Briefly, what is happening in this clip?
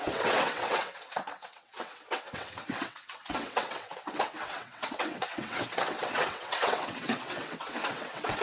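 Crowbars prying and scraping horsehair plaster off wooden lath, with repeated knocks and the plaster crumbling and breaking away.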